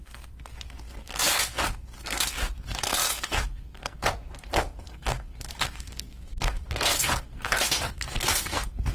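Thick cream-coloured slime being kneaded and squeezed by hand, with crackling pops and squelches of trapped air in repeated bursts, the biggest coming in clusters about one and a half seconds in and again in the second half.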